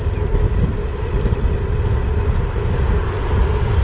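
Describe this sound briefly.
Wind buffeting the microphone of a handlebar-mounted camera while riding, over a steady hum.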